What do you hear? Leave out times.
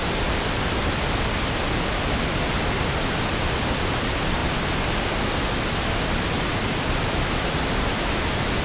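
Old analogue television static: a steady, even hiss of white noise, the sound of a set tuned to no signal.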